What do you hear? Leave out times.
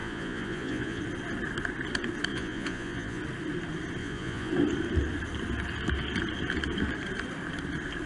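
Model train rolling along its track, heard from a camera riding on it: a steady rumbling run of wheels on rails and motor, with occasional short clicks.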